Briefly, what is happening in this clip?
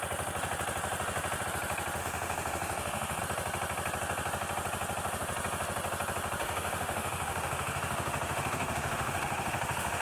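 Kamco power tiller's single-cylinder diesel engine running steadily with a rapid, even knocking beat as it pulls its rotary tiller through wet paddy mud.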